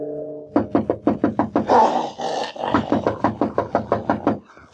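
A dog barking in a rapid run, several barks a second, as if at a visitor. The barking breaks off briefly about four and a half seconds in and then starts again. The ring of a gong fades out in the first moment.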